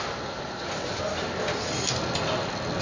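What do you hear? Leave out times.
Assembly-line factory noise.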